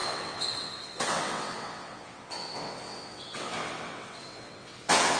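Badminton rackets striking a shuttlecock in a rally, five sharp smacks roughly a second apart, the last the loudest, each echoing in a large hall. Short high shoe squeaks on the court floor come between the hits.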